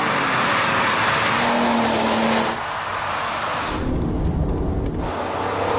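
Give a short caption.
Armoured BMW 750iL E38's V12 engine and tyres as the car drives past on a road.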